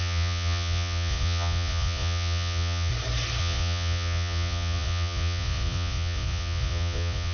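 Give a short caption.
Crushed shallots and curry leaves sizzling in hot coconut oil in a clay pot.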